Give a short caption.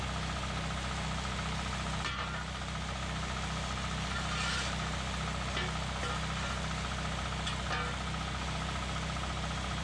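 Engine-driven welder's engine idling steadily, with a few short metal clanks from steel truck wheels being handled.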